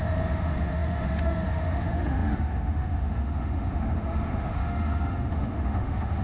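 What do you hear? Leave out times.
On-board sound of a Traxxas UDR electric RC desert truck driving over gravel: its brushless motor and drivetrain whine, rising and falling in pitch with the throttle, over tyre and gravel noise and a heavy low rumble.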